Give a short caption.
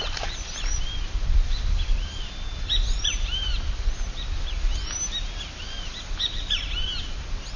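Many birds calling together: a dense chorus of short chirps and whistles that slide up and down in pitch.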